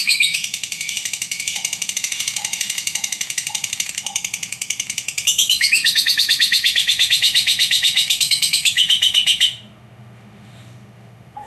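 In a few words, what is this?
lovebird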